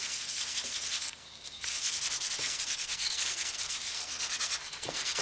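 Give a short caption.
A cloth rag rubbing back and forth over the flat steel blade of an old Japanese maebiki saw, wiping it down with oil in a steady scrubbing hiss, broken by a few short pauses.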